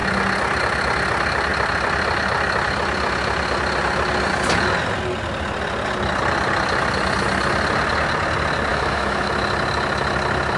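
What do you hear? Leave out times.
Scania hooklift truck's diesel engine running with its hydraulics working the hook arm up and back, a steady mechanical drone with a few sharp clicks.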